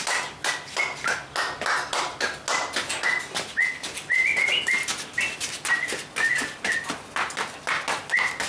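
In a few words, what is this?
whistling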